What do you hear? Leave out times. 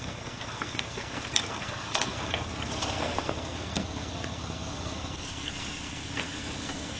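Steady engine hum with crunching and cracking of thin ice as a jon boat is launched off its trailer into the lake.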